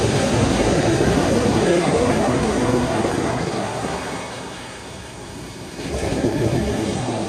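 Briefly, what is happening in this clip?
Sea waves washing in and drawing back.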